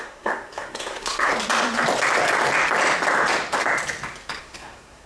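Audience applauding, many hands clapping. It starts right away, is loudest in the middle and dies away about a second before the end.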